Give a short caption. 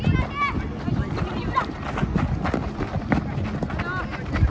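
Young soccer players shouting and calling to each other during play, over running footsteps and scuffing on the dirt pitch.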